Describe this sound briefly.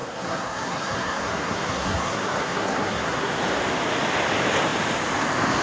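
Atlantic surf breaking and washing up a sandy beach.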